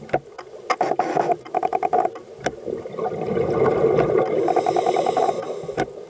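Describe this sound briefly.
Scuba diver's regulator breathing heard underwater.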